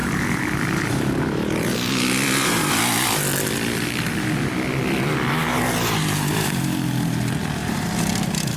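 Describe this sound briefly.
Motocross dirt bikes racing round the track, their engines revving up and down through the gears as riders pass one after another.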